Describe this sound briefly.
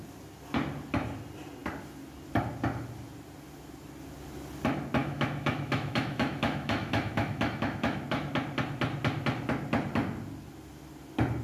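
A hand tool striking ceramic floor tiles as they are laid.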